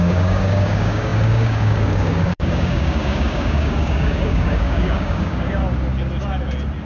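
Road traffic: vehicle engines running and a car driving past, with indistinct voices in the background. The sound cuts out for an instant about two and a half seconds in and fades down near the end.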